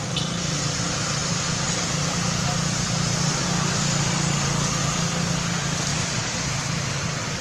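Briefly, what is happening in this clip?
Steady low rumble and hiss of outdoor background noise, like road traffic.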